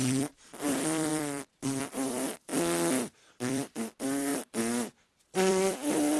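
A voice making a string of about a dozen buzzy, raspberry-like blows through the lips, short and long, some wavering in pitch. This is a would-be whistle that comes out as spluttering lip buzzes instead.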